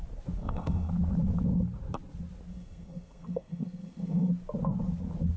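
Muffled low rumbling that swells and fades, with a few sharp clicks, picked up underwater through a GoPro's waterproof housing in a stone well.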